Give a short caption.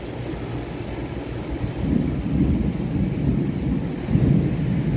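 Thunder during a severe thunderstorm.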